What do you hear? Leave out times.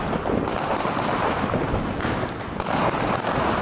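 Fireworks and firecrackers going off on all sides: a dense, unbroken stream of bangs and crackling, loud throughout.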